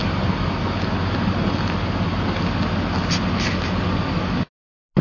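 A truck's 8.1-litre V8 gas engine idling steadily, with wind on the microphone. The sound cuts off to silence for about half a second near the end.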